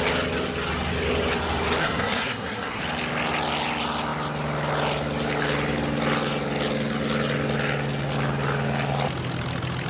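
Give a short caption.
Douglas EA-1E Skyraider's Wright R-3350 radial engine and propeller running hard as the plane climbs out and flies overhead: a loud, steady, deep drone.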